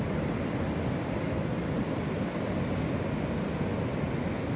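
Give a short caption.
Steady low roar of ocean surf breaking on a reef, mixed with wind on the microphone; even throughout, with no distinct single events.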